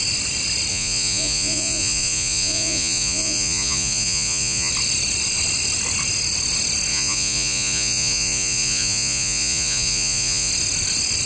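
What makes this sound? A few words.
frog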